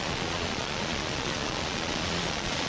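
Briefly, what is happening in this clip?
Iguazu Falls, great cascades of water plunging over the cliffs: a loud, steady rushing of falling water with no break.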